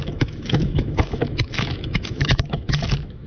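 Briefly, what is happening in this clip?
A mattock chopping into loose red clay soil close by, with clods of earth flung up and pattering down.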